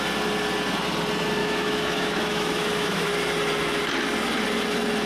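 iRobot Roomba j7 robot vacuum running, its motor and brushes whirring steadily, with one brief tick about four seconds in.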